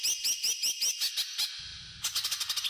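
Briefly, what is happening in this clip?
Cucak ijo (green leafbird) calling.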